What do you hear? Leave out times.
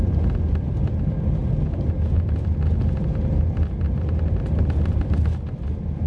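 Airbus A319 jet engines running steadily on the takeoff roll, heard from inside the cabin, with a held hum over a heavy rumble of the wheels on the runway. Small rattles and knocks come through all along.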